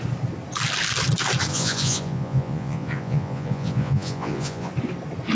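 A person moving in a chair and getting up. A short burst of rustling and crackling comes about half a second in, followed by scattered light clicks and knocks.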